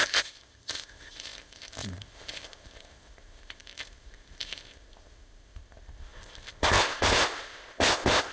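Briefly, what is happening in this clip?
Outgoing machine-gun fire.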